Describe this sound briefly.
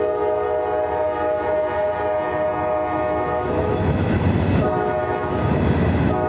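Norfolk Southern diesel freight locomotives approaching, their engines' low rumble growing steadily louder.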